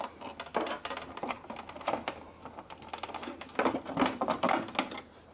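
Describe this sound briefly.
Plastic clips on a tumble dryer's control circuit board being pressed in with a small screwdriver while the board is levered off its plastic facia panel.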